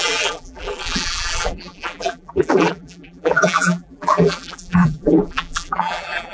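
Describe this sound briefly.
Close-miked chewing and wet mouth sounds of a person eating extremely spicy fire noodles, broken by several louder breathy bursts as he breathes through the heat.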